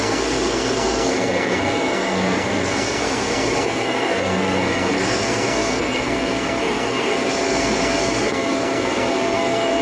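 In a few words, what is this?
vacuum cleaner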